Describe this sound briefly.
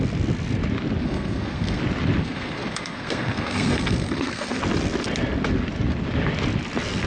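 Transition Spire mountain bike ridden along a dirt trail: a steady rumble of tyres on dirt and wind rush on the helmet-mounted microphone, with scattered clicks and rattles from the bike over bumps.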